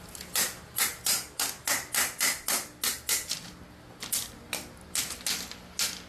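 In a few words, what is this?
knife chopping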